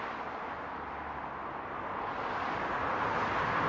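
Jet engine noise from a Boeing 777-200ER's Rolls-Royce Trent 892 engines at takeoff thrust as the airliner climbs out. It is a steady rushing sound that grows louder over the last second or so as the aircraft comes closer.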